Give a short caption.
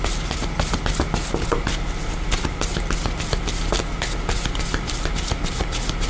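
A deck of cards being shuffled by hand: a steady run of soft, rapid card clicks and slides.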